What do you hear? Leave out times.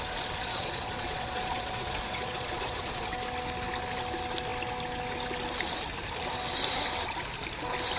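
Shallow creek water running and trickling over a rock shelf, with a faint steady whine that comes and goes and a few sharp clicks.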